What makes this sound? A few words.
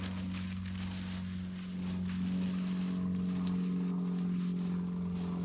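bird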